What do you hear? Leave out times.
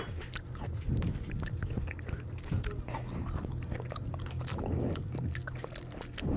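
Close-miked eating sounds into a small handheld microphone: crisp bites, wet chewing and mouth clicks, coming irregularly throughout, over a steady low hum.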